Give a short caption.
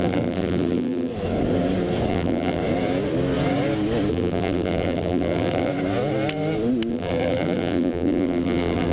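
Dirt bike engine running close by, revving up and down over and over with the throttle.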